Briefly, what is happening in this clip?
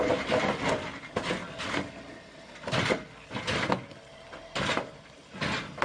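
Concrete pipes dropping off the back of a flatbed trailer onto the ground as the truck pulls out from under them: a run of irregular knocks and bangs, often two in quick succession.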